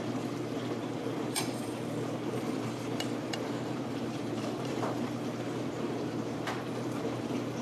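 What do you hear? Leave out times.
Knife slicing through a layered crepe cake.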